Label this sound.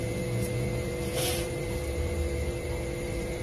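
electrical hum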